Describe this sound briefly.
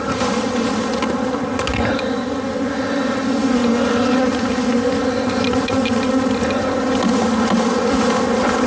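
A mass of honeybees from a package buzzing in a steady hum as they are installed into a hive box. Several sharp knocks and taps come through as the plastic package cage is handled and shaken over the box.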